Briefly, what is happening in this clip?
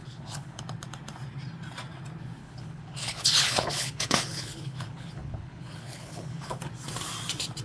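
Pages of a hardcover book turned by hand: paper rustling and sliding in about three faint bursts with small clicks.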